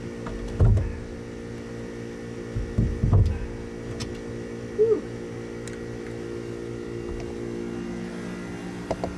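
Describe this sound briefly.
A steady machinery hum of several pitches.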